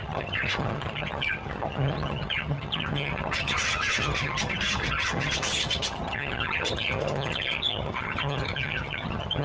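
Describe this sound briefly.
Many small songbirds in an aviary chirping and twittering continuously, the calls overlapping into a steady busy chatter. A few low thuds come in.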